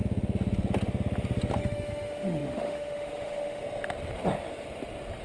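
Dirt bike engine idling with an even putter, then cutting off about one and a half seconds in. A few sharp knocks follow.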